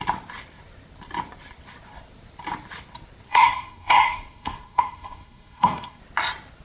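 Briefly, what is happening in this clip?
A cleaver chopping fresh red chilies on a wooden cutting board: irregular sharp knocks of the blade striking the board.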